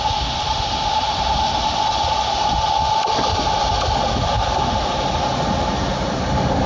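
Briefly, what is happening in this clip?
Tatra T3 tram approaching along the track.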